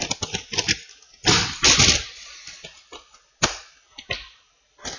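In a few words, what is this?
RAM module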